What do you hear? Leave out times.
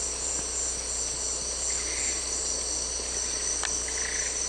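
Rainforest insect chorus.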